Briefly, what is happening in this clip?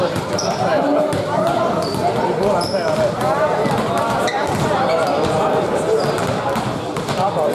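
Echoing sports-hall hubbub of many voices talking at once, with a basketball bouncing on the court floor now and then and occasional short high sneaker squeaks.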